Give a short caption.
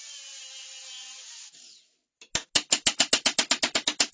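Angle grinder cutting and grinding hard steel, its motor whining steadily over a hiss of abrasion in three runs, the later two winding down to a stop.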